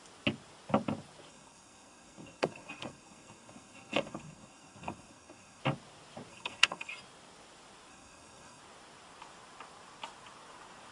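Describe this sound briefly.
Windshield wiper blade and arm being worked by hand, a string of sharp plastic-and-metal clicks and knocks, about a dozen.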